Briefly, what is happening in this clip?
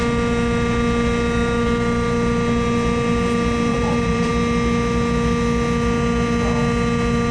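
Ferry New Koshiki's engines and shipboard machinery running steadily as it moves off the quay.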